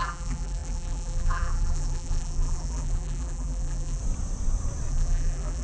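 A crow cawing twice, about half a second and one and a half seconds in, over a low rumble and a steady high hiss.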